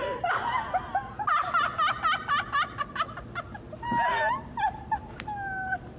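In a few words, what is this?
laughter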